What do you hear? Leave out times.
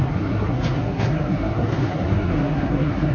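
Steady mechanical hum of a kitchen appliance.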